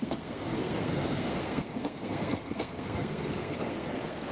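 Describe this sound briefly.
Narrow-gauge steam locomotive Palmerston and its carriages running past. Wheels click over the rail joints.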